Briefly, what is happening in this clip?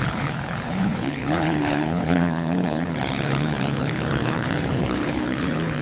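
Several motocross bikes racing, their engines revving up and down over and over as the riders work the throttle through corners and jumps.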